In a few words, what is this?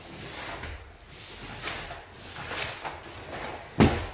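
karate gi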